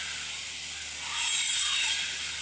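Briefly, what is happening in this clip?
Okra and tomato masala sizzling in ghee in a metal wok over high heat.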